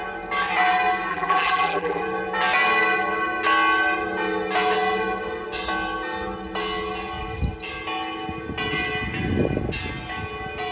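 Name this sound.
church bell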